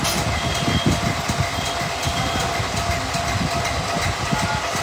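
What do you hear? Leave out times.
Low, uneven rumbling noise with a thin steady hum over it.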